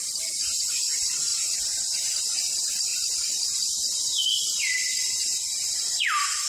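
Steady high insect-like chirring, like crickets. Over it come two falling whistle-like glides: one steps down and holds about two thirds of the way in, and a quicker, louder one sweeps down near the end.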